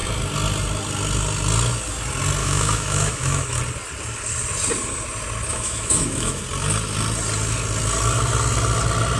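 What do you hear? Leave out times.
Diesel engines of JCB 3DX backhoe loaders working under load, revving up and easing back as they dig soil and lift full loader buckets, with a few brief knocks.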